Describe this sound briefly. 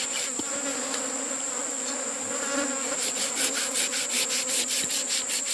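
Steady high-pitched insect drone with a lower insect buzz, over quick repeated scraping of a knife blade through coarse animal fur.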